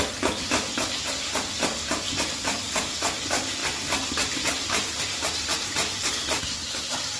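Chayote being grated on a plastic hand grater: a steady rhythm of rasping strokes, about three to four a second, over the steady hiss of oil frying.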